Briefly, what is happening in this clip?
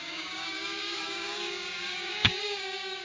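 DJI Spark quadcopter's propellers whining steadily, the pitch wavering up and down as it descends to land.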